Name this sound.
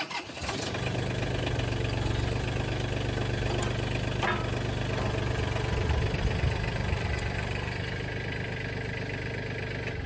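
tractor engine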